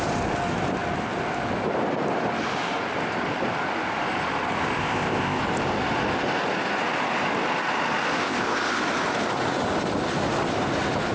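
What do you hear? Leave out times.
Steady street-and-railway noise with wind buffeting the microphone, as a Keisei Kanamachi Line train approaches slowly along the track.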